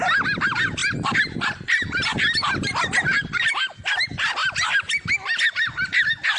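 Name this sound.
dog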